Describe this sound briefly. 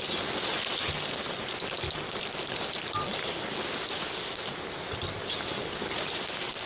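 Battered murrel fish pakoda pieces deep-frying in hot oil in a kadhai: a steady sizzle with scattered crackling pops.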